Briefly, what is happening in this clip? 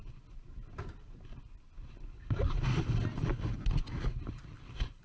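Handling noise from a moving action camera.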